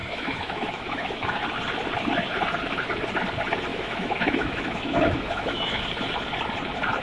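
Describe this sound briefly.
Milling head of a large planer-type milling machine face-milling a metal shredder grate, a steady rushing grind of the cutter through the metal.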